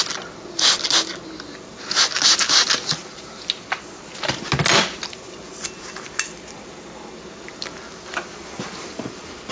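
Light handling sounds of a small part being worked with: brief rustles and clatter, then one sharp click about five seconds in and a few faint ticks.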